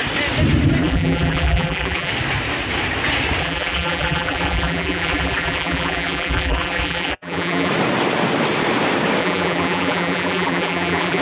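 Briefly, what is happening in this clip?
Hailstorm: hail and heavy rain pelting the ground and hard surfaces, a loud, dense, steady noise.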